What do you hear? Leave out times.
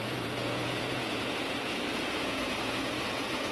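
Steady whirring machine noise from a running Vitronics XPM3 820 reflow oven, growing gradually louder as its hood rises open.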